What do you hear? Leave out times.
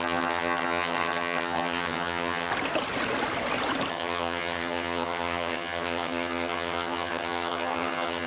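Mountain stream flowing: a steady, even rush of water.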